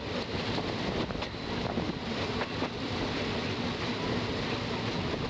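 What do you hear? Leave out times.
Passenger train running along the line, heard from an open carriage window: a steady rumble of wheels on rails with rushing air, broken by a few sharp clicks.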